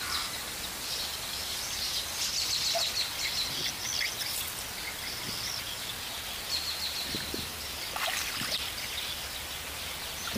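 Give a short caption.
Small birds chirping repeatedly over a steady outdoor hiss, with water and mud sloshing and splashing as a person wades through a shallow muddy ditch and prods the water with a stick.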